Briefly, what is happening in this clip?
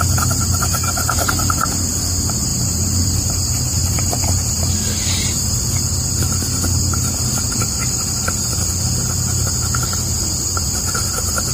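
Crickets chirring steadily, a faint high continuous trill.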